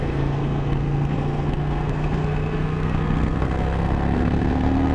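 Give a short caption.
Harley-Davidson Sportster 883's air-cooled V-twin running under way, its note slowly climbing as the bike accelerates in gear.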